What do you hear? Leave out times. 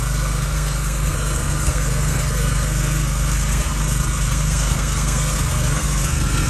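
Harbor Freight Predator 212cc single-cylinder engine running inside the car's cabin, driving a generator; it grows a little louder.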